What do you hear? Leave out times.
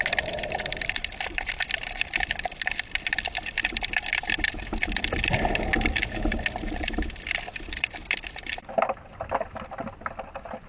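Underwater ambience over shallow rocks: a dense, irregular crackling and clicking.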